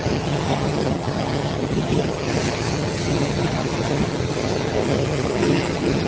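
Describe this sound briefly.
Speedboat under way: its engine runs with a steady hum while water rushes along the hull and wind buffets the microphone.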